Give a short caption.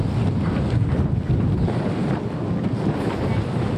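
Steady wind buffeting the microphone on the open deck of a sailing ship under way, a loud low rush with a few faint knocks.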